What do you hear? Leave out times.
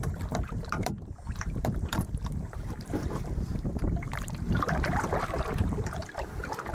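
Wind buffeting the microphone in uneven gusts.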